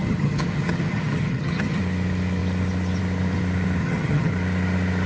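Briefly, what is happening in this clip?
A heavy road-building machine's engine running steadily at a constant speed.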